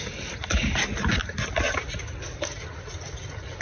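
A few sharp knocks and cracks, the loudest about a second in, then fainter ones, as someone crouches and works by hand among mangrove roots.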